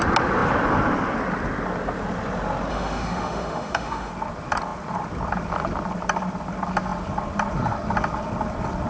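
Steady tyre and wind rumble of a bicycle being ridden, picked up by a camera on the bike, with scattered light clicks and rattles and a sharper click about half a second in.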